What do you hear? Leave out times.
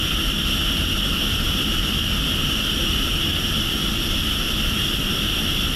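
Steady chorus of frogs from nearby rice paddies, a continuous high-pitched calling without breaks.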